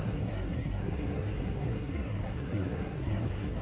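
Steady low cabin noise of an airliner in flight, engine and airflow noise heard from inside the cabin, with a thin steady tone above it.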